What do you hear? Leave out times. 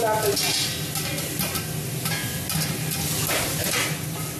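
Corn kernels popping now and then inside a covered stainless steel pot, sharp scattered pops over a steady sizzling.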